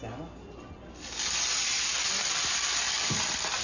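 Food sizzling in hot oil in a pan: a loud, steady hiss that starts suddenly about a second in.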